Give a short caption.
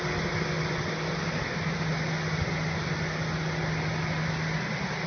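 Loram rail grinder train rolling slowly past, its diesel engines running with a steady low hum.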